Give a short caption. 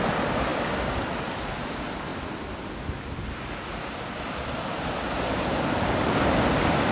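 Small sea waves breaking and washing up a pebble beach.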